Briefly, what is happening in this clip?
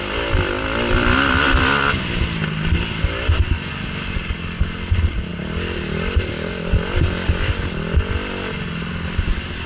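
Dirt bike engine revving and easing off over a rough woods trail, heard from the rider's helmet.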